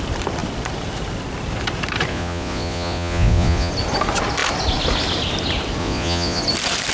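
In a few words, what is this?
cellophane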